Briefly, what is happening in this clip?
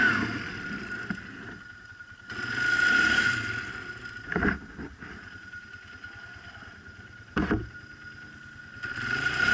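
ATV (quad bike) engine revving up in four surges and easing off between them while riding, with two sharp knocks in the quieter middle stretch.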